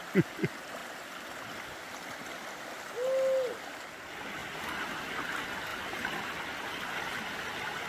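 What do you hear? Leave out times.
Shallow river running over flat bedrock.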